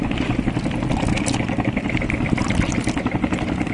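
Steady water splashing and trickling, over the low, even running of a small boat's motor.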